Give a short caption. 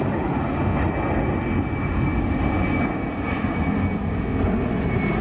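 Airbus A330-300 jetliner climbing out at takeoff thrust.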